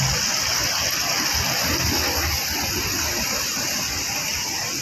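Street ambience: road traffic going past as a steady wash of noise with an uneven low rumble, under a constant high hiss.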